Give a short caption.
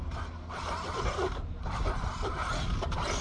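Arrma Outcast 8S RC truck's brushless electric motor whining, its pitch rising and falling as it speeds up and slows, over a steady low rumble.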